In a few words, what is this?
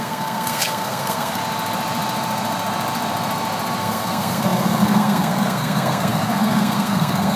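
engine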